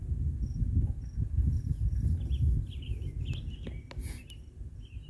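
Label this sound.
insects and wind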